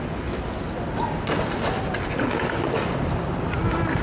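Outdoor street noise with wind on the microphone, broken about one and a half seconds in by a sharp impact and then a short clatter of knocks: a BMX bike and rider hitting the paving stones in a crash.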